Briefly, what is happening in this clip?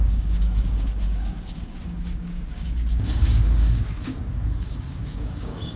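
A cloth soaked in acetone rubs over the painted cowling of an outboard motor in quick back-and-forth wiping strokes, with a low rumble underneath. The paint is being degreased before a touch-up.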